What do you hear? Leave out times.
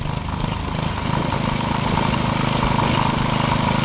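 Small engine running steadily.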